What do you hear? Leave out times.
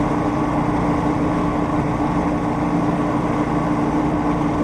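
Small engine of a homemade rail speeder running steadily as the cart rolls along the track, its pitch holding constant.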